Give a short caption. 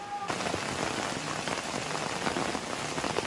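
Rain falling in a dense, even hiss of many close drops.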